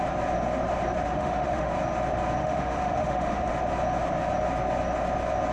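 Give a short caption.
Trotec Speedy 300 laser engraver running while raster-engraving.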